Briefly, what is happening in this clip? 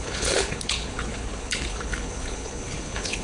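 A person eating: faint chewing and biting, with scattered short crunches.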